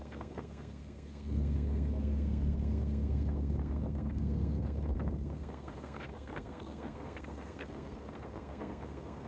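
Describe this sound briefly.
Small wooden boat's engine running steadily as the hull cuts through choppy water, with splashing spray.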